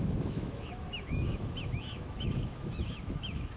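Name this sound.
birds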